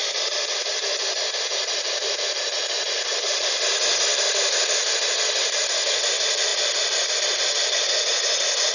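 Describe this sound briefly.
Spirit box radio scanner sweeping through stations.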